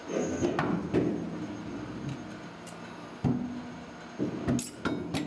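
SEYI servo stamping press and its blanking die working as the ram travels and the tool opens, with a steady machine hum and a few sharp metallic knocks and clunks from the tooling, about half a second, a second, three and four and a half seconds in.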